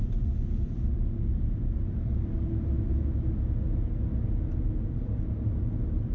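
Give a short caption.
Scania S520's V8 diesel running under load, heard from inside the cab as a steady low drone with road noise.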